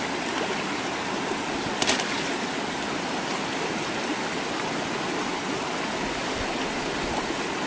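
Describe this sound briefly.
Shallow rocky stream rushing steadily.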